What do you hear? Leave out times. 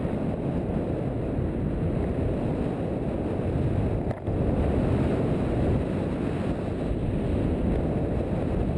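Wind rushing over the microphone of a camera mounted on a hang glider's wing in flight.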